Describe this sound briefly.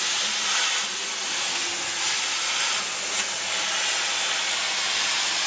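CO2 laser cutter cutting fabric: a steady hiss of blowing air, with a faint motor whine that shifts in pitch as the cutting head moves.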